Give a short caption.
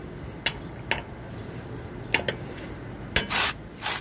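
L-shaped steel lug wrench clicking and clinking on a car wheel's lug nuts as they are tightened by hand, in scattered sharp clicks.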